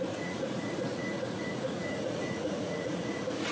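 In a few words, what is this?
patient monitor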